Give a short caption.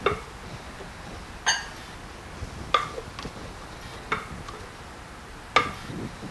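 Glass batter jug and glass mixing bowls clinking and knocking together, with a rubber spatula scraping the jug, as batter is poured out into the bowls.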